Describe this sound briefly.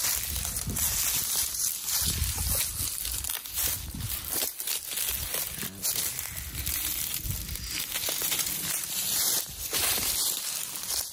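Dry leaf litter rustling and crackling as a dead whitetail buck is handled and shifted on the ground.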